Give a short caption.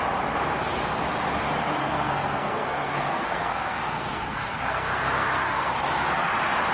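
Road traffic pulling away on a green light and driving past.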